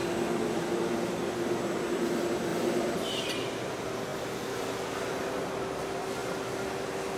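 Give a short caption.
Steady hum of the Cosen CNC-430 bandsaw running, holding one constant tone, with a few light metallic clinks as the freshly cut 304 stainless steel disc and chips are handled.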